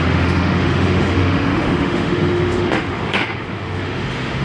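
Steady low background rumble and hum, with two sharp clinks of crockery on a table about two and a half seconds in, the second louder.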